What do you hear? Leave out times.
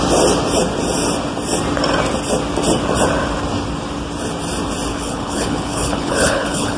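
A pencil shading on paper.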